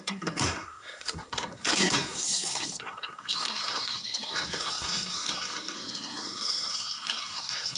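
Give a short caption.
Irregular mechanical clicks and knocks from an Akord 103 record player being handled after lubrication.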